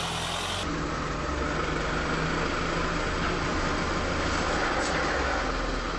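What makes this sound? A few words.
tractor engine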